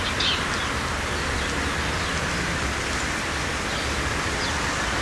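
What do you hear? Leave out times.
Steller's jays foraging close by.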